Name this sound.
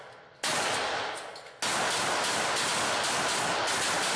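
pistol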